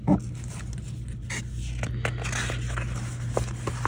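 Soft rustling of a paper sticker sheet, with a few light taps and a sticker being peeled off its backing, over a faint steady low hum.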